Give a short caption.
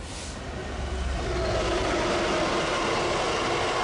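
Freight train passing, its wheels running on the rails with a steady high-pitched ring over the rumble.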